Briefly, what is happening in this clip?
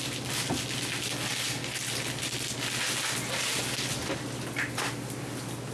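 Bubble wrap being pulled off a flat cardboard palette box by hand: irregular plastic crinkling and rustling.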